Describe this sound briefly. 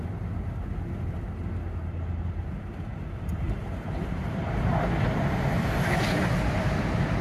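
Road noise of a van driving on a highway, heard from inside the cab.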